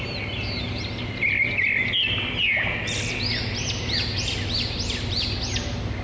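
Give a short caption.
Red-whiskered bulbul singing.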